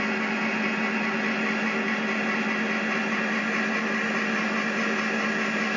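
Model SD40 diesel locomotives running along the track, giving a steady, unchanging mechanical drone.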